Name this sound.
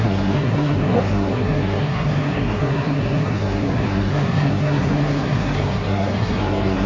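boat engine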